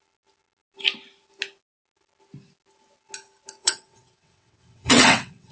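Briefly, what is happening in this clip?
Sparse small metallic clicks and clinks of surgical instruments, a hand chuck on an intramedullary pin and steel forceps, as the pin is worked by hand.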